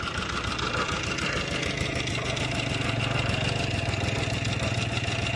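A construction machine's engine running steadily at constant speed, with a fast, even chug and a faint steady high whine.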